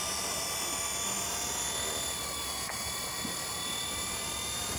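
Brushed electric motors of an XK V912-A radio-controlled helicopter in flight: a faint, steady whine with several high tones held level, and one small click about three seconds in.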